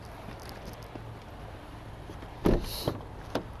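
A Jeep Renegade car door shutting with one loud thud about two-thirds of the way through, followed by a lighter latch click.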